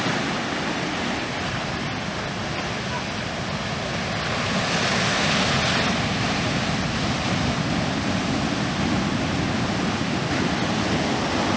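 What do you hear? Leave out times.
Ocean surf breaking on the shore and against concrete breakwater blocks.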